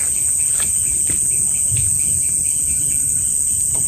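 A chorus of insects makes a steady, high-pitched drone that does not vary, with a faint low rumble of ambient noise underneath.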